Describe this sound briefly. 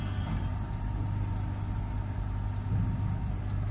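Steady low machinery hum with a constant noisy wash over it.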